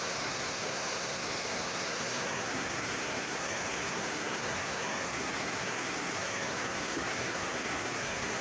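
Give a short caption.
Rushing water of small waterfalls on a mountain river, a steady even roar.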